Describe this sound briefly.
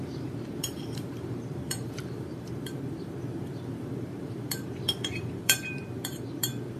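Metal spoon and fork clinking and scraping against a ceramic plate while eating, in scattered short clinks, some in quick runs, over a steady low hum.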